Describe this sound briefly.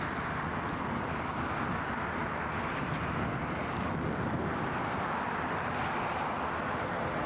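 Airliner jet engines running on the runway with a steady, continuous noise. First comes an Airbus A320neo.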